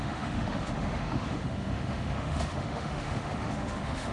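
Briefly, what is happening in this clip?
Crawler bulldozer working: its diesel engine runs steadily under load while the steel tracks clank and rattle.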